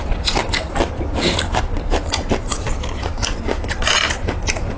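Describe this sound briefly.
Close-miked chewing of a mouthful of freshly made napa cabbage kimchi.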